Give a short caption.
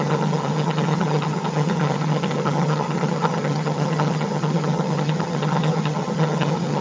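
Small electric motor of a rotating display turntable running with a steady hum.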